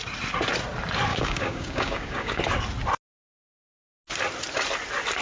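Footsteps walking through a graveyard, picked up by a handheld voice recorder: irregular crunching steps about two a second over a low rumble. They come in two short stretches, cut off by about a second of dead silence.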